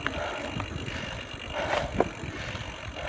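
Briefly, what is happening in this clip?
Canyon Spectral enduro mountain bike rolling fast down a loose gravel track: tyres running over stones with a steady rumble, the bike rattling and giving a few sharp knocks over bumps, heard through a phone taped to the rider's chest.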